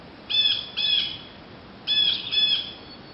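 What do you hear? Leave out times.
Small birds chirping: scattered short, high chirps.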